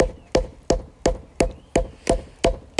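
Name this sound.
mallet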